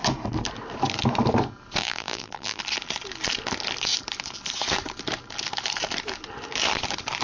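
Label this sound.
foil wrapper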